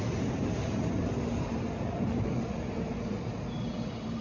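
Shinkansen bullet train pulling out of the station alongside the platform: a steady running noise that fades as the train draws away, with a faint low hum in the second half.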